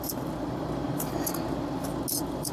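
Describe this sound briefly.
Metal kitchen tongs clicking and tapping in a disposable aluminium foil pan as raw chicken drumsticks are turned over, in irregular sharp clicks over a steady low background hum.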